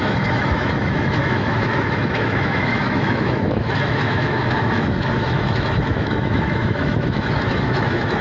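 Boat engine running steadily under way, with wind on the microphone.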